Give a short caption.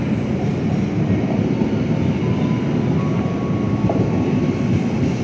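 Passenger train's stainless-steel coaches rolling past alongside the platform: a steady rumble of wheels on the rails, with faint high wheel squeals now and then and a few clicks from the rail joints.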